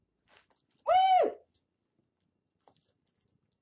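A woman's single high-pitched "woo!" whoop about a second in, its pitch arching up and then down. Faint rustling around it.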